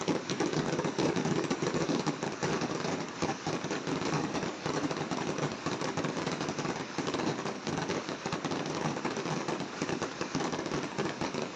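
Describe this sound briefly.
Aerial fireworks in a continuous barrage: shell bursts and crackling reports follow one another too fast to count, loud and without a break.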